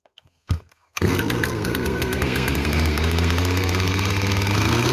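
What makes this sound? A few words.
brush cutter engine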